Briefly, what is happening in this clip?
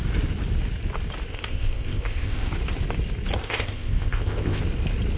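Wind buffeting a bike-mounted action camera's microphone as a mountain bike rolls down a dirt singletrack, a steady low rumble mixed with tyre noise. Occasional small clicks and rattles from the bike come through.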